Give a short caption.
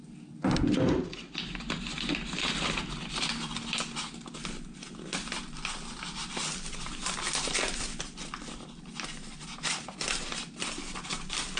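Brown paper food wrapping and a plastic bag crinkling and rustling as takeaway sate parcels are unwrapped by hand.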